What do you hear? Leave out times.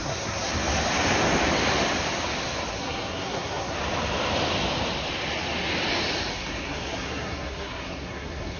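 Ocean surf: small waves breaking and washing up a sandy beach.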